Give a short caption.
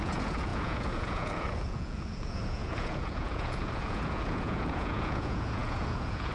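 Wind rushing over a helmet-mounted camera microphone and tyre noise on a dirt trail as a hardtail mountain bike descends at speed, a loud, steady rush with a few brief lulls.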